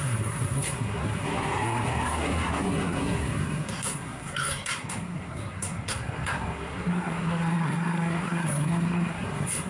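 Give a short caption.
Workshop work on a scooter's rear wheel rim during straightening: a few sharp metal taps and clicks over a steady low rumble.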